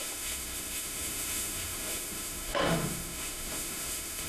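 Mashed potato being stirred into onion-and-spice masala frying in oil in a pan: a steady soft sizzle, with one sharp knock of the stirring utensil against the pan a little under three seconds in.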